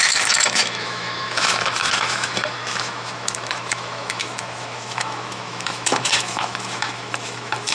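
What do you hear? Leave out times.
Loose plastic Lego pieces being handled on a wooden table.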